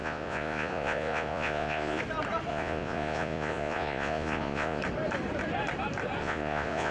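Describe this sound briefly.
Crowd of football spectators, many voices shouting and chattering at once.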